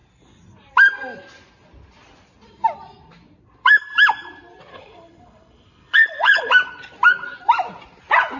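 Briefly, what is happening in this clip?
A dog barking repeatedly in short, sharp, high-pitched barks, singly and in pairs.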